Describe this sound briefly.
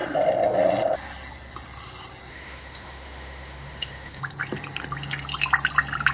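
Keurig K-Express Essentials single-serve coffee maker starting an 8-ounce brew through a reusable K-cup.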